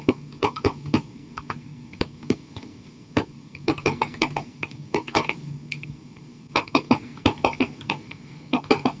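Stylus tapping and ticking on a tablet's writing surface during handwriting: a faint, irregular run of short clicks.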